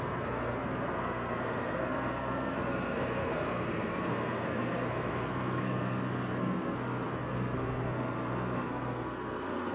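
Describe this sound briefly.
Kenworth semi truck's diesel engine running as it pulls a tanker trailer across the lot toward the camera.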